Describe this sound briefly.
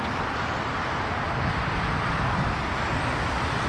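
Road traffic passing: cars and a Volvo heavy-haulage truck towing an oversize load, with engines and tyres on the road. The sound swells and eases as vehicles go by.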